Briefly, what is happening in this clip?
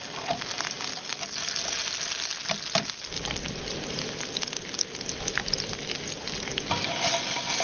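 Sriracha-coated ruffed grouse legs sizzling and crackling in hot oil in a small camp frying pan on a canister gas stove, being reheated until crisp.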